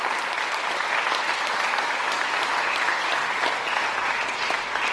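An audience of students applauding: many hands clapping steadily.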